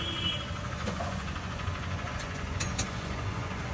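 Steady low, engine-like rumble, with a few short sharp clicks about two and a half to three seconds in.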